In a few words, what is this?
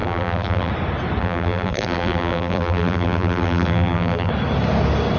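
background noise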